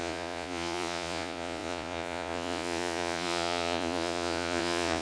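Two-stroke chainsaws running and cutting timber, their engine pitch rising and falling repeatedly as the throttle is worked under load.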